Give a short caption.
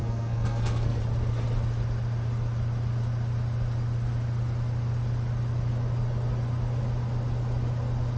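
Engine and road noise of a 1970 Chevrolet 2500 pickup heard from inside the cab while driving.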